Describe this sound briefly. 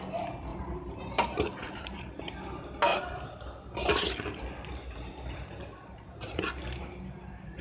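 Thick raw chicken and potato marinade being mixed in a pot, making wet squelching sounds.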